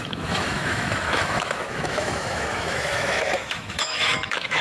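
Skateboard wheels rolling over wet concrete, then about four seconds in the trucks strike a metal handrail with a sharp clank and a ringing scrape as the board grinds along it, with a second knock shortly after.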